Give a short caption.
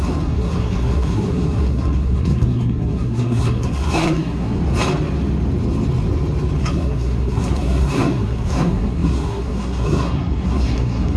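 Loud V8 muscle-car engine running at low revs with a deep, steady exhaust note as the car drives away.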